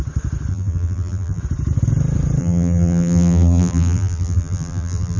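Enduro motorcycle engine idling with a steady low pulse, then given throttle about two seconds in: the note rises and swells, and drops back to idle just before the four-second mark.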